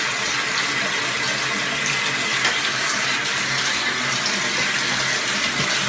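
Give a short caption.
Bathroom sink tap running steadily into the basin.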